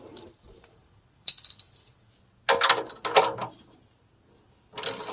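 Metal clinks and rattles from a ratchet wrench and socket being worked on a car's oil pan drain plug. They come in several short bursts, the loudest about three seconds in.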